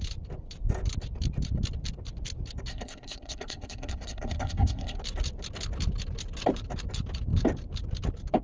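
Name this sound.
ratchet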